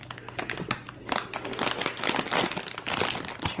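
Crinkling of a plastic-lined potato chip bag being handled and turned in the hand, a run of irregular crackles.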